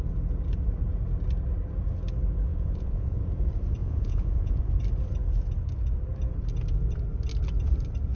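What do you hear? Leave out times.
Low rumble of a car driving, heard from inside the moving car.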